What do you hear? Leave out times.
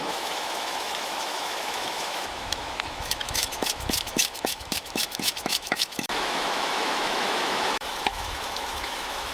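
A shallow river running steadily over stones, a continuous rushing noise.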